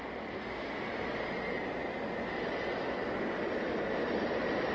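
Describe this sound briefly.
Jet engines of the first Boeing 747-100, four Pratt & Whitney JT9D turbofans, running as the airliner taxis: a steady whine over a broad rush.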